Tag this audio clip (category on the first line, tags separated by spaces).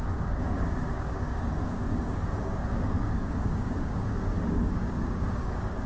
Soundscapes > Nature
meadow natural-soundscape nature raspberry-pi